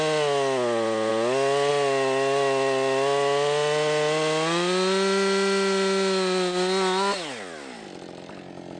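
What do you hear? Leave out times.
Two-stroke gasoline chainsaw at full throttle cutting through a log.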